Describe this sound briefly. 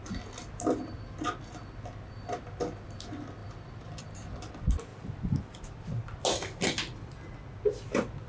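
A small welding machine's rubber cables and plastic case being handled: scattered clicks, knocks and rustles.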